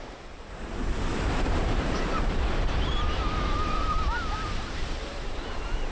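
Ocean surf breaking and washing up the beach, a steady rushing that swells about half a second in. A faint high, wavering call sounds briefly in the middle.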